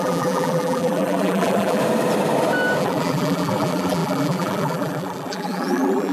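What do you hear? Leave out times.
Airliner cabin noise while taxiing.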